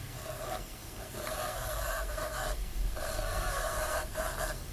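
Wooden applicator stick scraping and rubbing epoxy along the inside of a rocket body tube, in a series of strokes about a second long with short pauses between.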